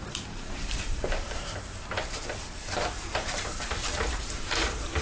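Whiteboard being wiped clean with a duster: a series of short, irregular rubbing strokes over a steady low hum.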